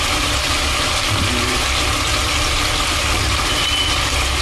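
Spiced onion-tomato masala sizzling steadily in hot oil in a frying pan while a wet white paste is scraped in from a bowl.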